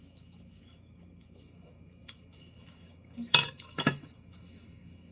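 A metal knife clinking sharply twice against a ceramic plate, about half a second apart, each with a brief ring.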